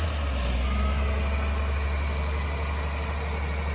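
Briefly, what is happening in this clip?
Heavy diesel engine of earthmoving machinery running steadily with a deep hum.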